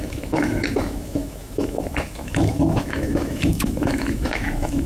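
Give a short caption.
A person chewing and crunching food close to a clip-on microphone: irregular crunches and wet mouth sounds, with a few louder bites.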